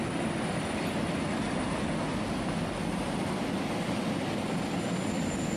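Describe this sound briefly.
Freight train of bogie covered wagons rolling past, steel wheels running on the rails.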